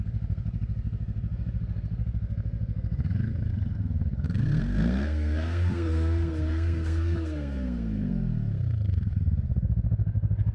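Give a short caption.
Cruiser motorcycle engine idling with a pulsing beat.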